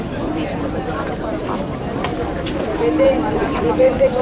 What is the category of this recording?
Soundscapes > Urban